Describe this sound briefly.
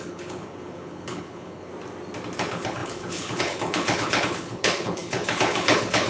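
Two metal ice cream roll spatulas chopping down hard and fast on a steel cold plate, cutting fruit into the cream base.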